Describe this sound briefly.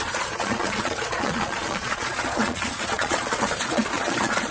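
Water from a wall fountain falling in thin streams and splashing steadily into a shallow pool.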